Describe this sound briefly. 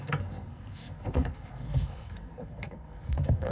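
Cabinet drawers sliding shut and open.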